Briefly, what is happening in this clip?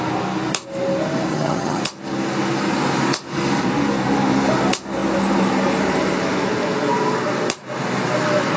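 Steady rushing of a blacksmith's forge fire under its air blast, with a low hum, while the steel bar heats.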